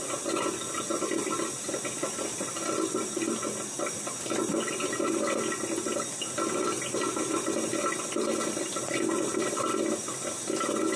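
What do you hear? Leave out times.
A thin stream of water running from a kitchen tap into a stainless steel sink.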